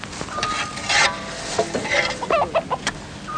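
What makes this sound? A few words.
rooster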